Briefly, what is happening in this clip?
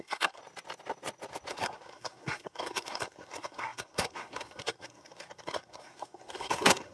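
Rain tapping on an umbrella overhead: dense, irregular sharp taps.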